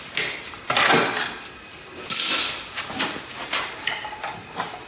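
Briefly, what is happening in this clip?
Irregular clicks, clacks and rustles of hands working on a Honda Grom's fuel tank and its fuel pump fittings.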